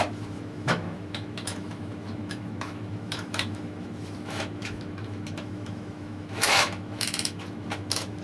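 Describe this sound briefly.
Tools and hardware being handled: irregular clicks, knocks and short rattles.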